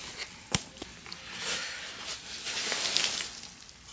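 Handling noise from a coat and its plastic wrapping being moved about: a sharp click just under a second in, then a soft rustle that fades out near the end.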